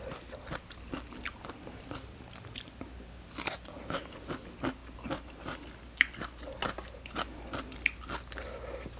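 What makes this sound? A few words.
eating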